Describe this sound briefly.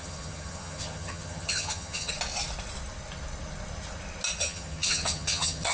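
Soaked rice being poured from a glass bowl into a metal pot of boiling water and stirred with a metal slotted spoon: many short clinks and scrapes against the pot over a steady bubbling of the boil.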